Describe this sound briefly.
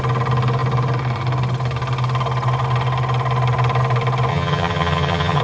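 Electric scroll saw running with a steady hum, its reciprocating blade cutting through a small block of wood as it is fed by hand.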